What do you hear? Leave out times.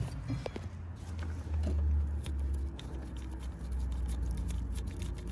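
Light metallic clicks and scrapes of a socket on an extension bar as new stretch bolts are wound in by hand on a BMW M57 diesel's crankshaft pulley, over a steady low rumble.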